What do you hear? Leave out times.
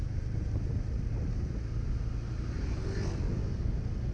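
Wind buffeting the microphone over the steady drone of a moving vehicle's engine and road noise while travelling along a road.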